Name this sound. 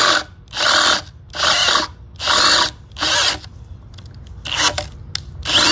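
power drill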